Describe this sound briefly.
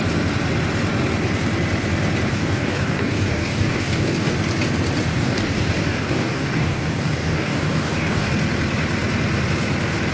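Mahindra Arjun Novo 755 tractor's diesel engine running steadily, heard from the driver's seat.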